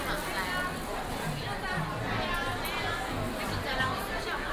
興國公有市場, Zhongli Dist. - in the market
Walking in the market
23 June, 11:09